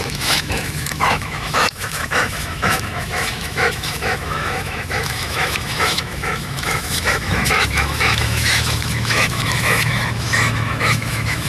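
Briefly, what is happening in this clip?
A Rottweiler panting in quick, rhythmic breaths while tugging on a stick.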